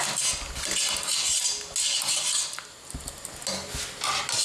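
A metal mesh strainer stirring through hot water in a stainless steel pot of blanching squid and shrimp, swishing water and clinking and scraping against the pot, with a few knocks.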